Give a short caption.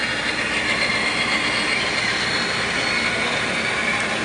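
Steady diesel engine sound from sound-equipped HO-scale model diesel locomotives hauling a train past.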